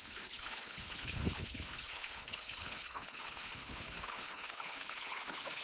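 Water trickling from a pipe spout into a stone basin, a steady splashing hiss, with a couple of soft thumps about one and a half seconds in.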